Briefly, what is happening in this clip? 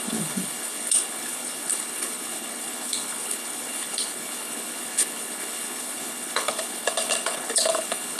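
Scattered small clicks and mouth smacks of someone eating and handling a plastic coffee tumbler.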